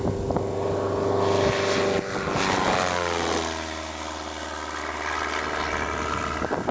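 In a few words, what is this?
light aircraft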